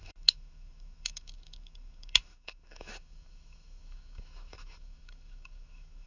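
A car engine idling with a steady low hum, under a few sharp clicks and scratchy handling noises about half a second, a second and a half, two and two and a half seconds in.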